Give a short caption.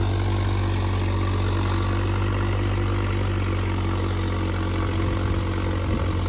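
Swaraj tractor's diesel engine running steadily under load as it works through deep, wet, muddy soil, its tyres clogged with mud.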